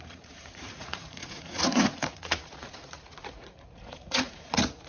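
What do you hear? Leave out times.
Bubble-wrap packaging crinkling and rustling as it is pulled off a hard plastic carrying case.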